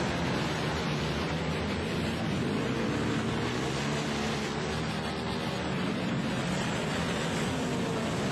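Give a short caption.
Several dirt-track racing motorcycle engines running together, their pitch rising and falling over and over.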